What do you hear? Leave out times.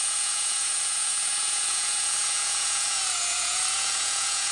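Electric rotary hammer drill in drilling-only mode boring into a concrete wall. After a few clicks.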